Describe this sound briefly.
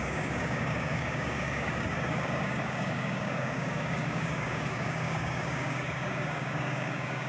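Shantui SD16 crawler bulldozer at work, its diesel engine running steadily under load as it pushes earth.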